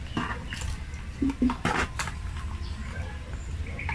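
Scattered small clicks and knocks of food, cups and paper packaging being handled on a table during a meal, the loudest about two seconds in.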